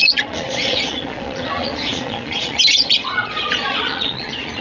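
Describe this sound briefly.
A flock of lovebirds, mostly masked lovebirds, chirping.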